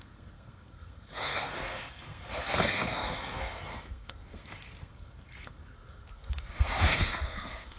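Breath blown in three long puffs onto a smouldering fire of wet pine kindling and needles, each a rush of air lasting about a second, to coax it into flame.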